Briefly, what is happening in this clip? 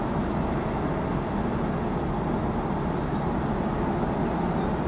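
Class 56 diesel locomotive running steadily in the distance as it approaches, a constant low drone.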